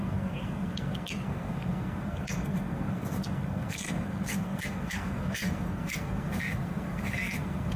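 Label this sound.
metal parts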